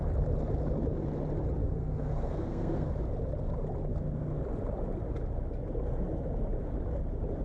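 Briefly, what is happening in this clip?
Sea waves washing and sloshing against concrete tetrapods, with wind buffeting the microphone.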